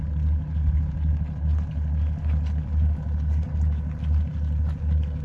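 An engine idling: a steady low rumble that pulses about one and a half times a second, with a faint steady whine over it.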